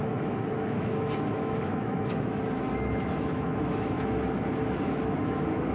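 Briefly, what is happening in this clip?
An MTR M-Train heard from inside the carriage as it pulls out of a station: steady running noise from the wheels and motors.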